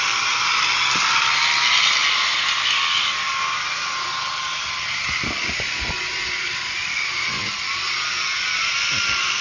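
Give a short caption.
Jouef model diesel locomotive running along the track, its small electric motor and gear drive giving a steady high whir with a faint rattle, its motor freshly serviced.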